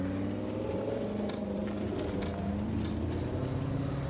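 Engines of a convoy of sports cars, including a Ferrari 458 Spider and a Ferrari California, driving past close by. Several engine notes rise and fall at once over a steady low engine hum, with a few sharp clicks.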